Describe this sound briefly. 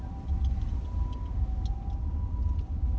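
Low road and engine rumble inside a moving taxi. Behind it, quieter, a two-tone siren alternates between a high and a low note.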